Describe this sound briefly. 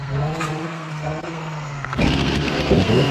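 Handheld two-stroke saw engine running and revving up and down again and again as it cuts brush and small trees.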